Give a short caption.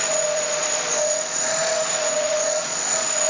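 Bagless cyclone upright vacuum cleaner running steadily, a high motor whine over a rushing hiss. Its hose nozzle is pressed into a St. Bernard's coat to suck out shedding hair.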